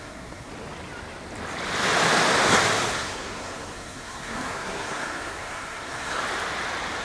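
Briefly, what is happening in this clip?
Small waves breaking and washing up a sandy beach.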